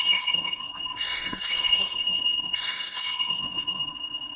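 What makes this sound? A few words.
altar bell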